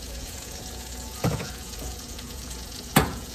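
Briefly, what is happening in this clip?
Eggs frying in a nonstick skillet, a steady sizzle, broken by sharp taps and clicks.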